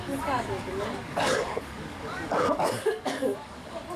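Voices of people close to the microphone, with two loud, rough throat sounds, one about one and a half seconds in and a longer one about a second later, ending with a sharp click.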